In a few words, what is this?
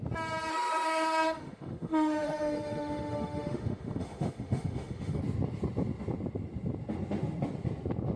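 train horn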